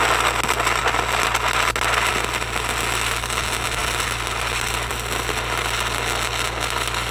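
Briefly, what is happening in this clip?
Stick-welding arc from a 5/32-inch 6010 rod running a pass on steel pipe fence top rail: a steady, harsh crackle with dense fast pops, over a steady low hum.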